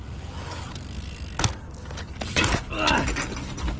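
BMX bike crashing onto skatepark concrete as the rider bails: a sharp impact about one and a half seconds in, then more clattering a second later, with a brief voice.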